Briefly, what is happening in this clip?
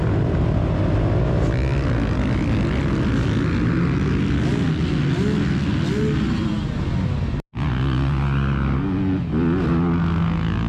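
A pack of motocross dirt bikes running together, loud, their engines revving with rising and falling pitch as the riders leave the starting gate.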